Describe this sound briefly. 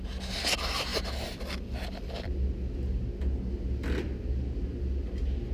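Steady low rumble of industrial plant machinery, with some rustling and scraping.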